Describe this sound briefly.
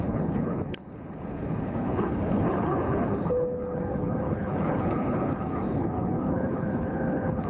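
Jet airliner's engines at takeoff power heard from inside the cabin, a loud steady rushing noise with faint high whine tones, through the takeoff roll and lift-off.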